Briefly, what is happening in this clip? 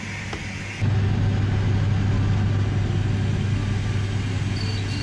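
Steady low hum of a caravan's wall-mounted air conditioner running.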